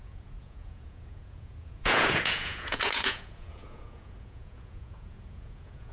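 Bolt-action .22 LR rifle fired once about two seconds in. A quick run of sharp clicks follows about a second later as the bolt is worked, and a second shot comes at the very end.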